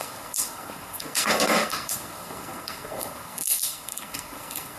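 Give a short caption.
Onion-flavoured multigrain pop crackers being bitten and chewed, making crisp, dry crunches in four short clusters.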